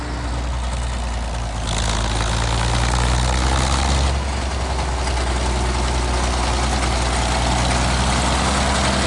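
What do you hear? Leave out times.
Vintage Caterpillar motor grader's engine running steadily.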